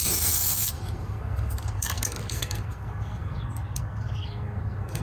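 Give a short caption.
Rust-Oleum aerosol spray paint can hissing in two short bursts.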